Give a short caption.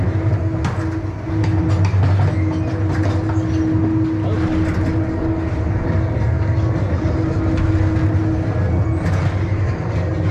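Ghost train ride car rolling along its track: a steady rumble with clicks and rattles from the wheels, and a steady hum that comes and goes.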